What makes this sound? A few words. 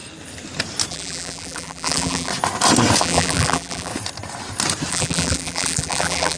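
banana leaf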